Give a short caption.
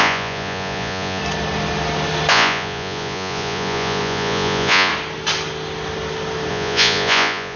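Steady hammering.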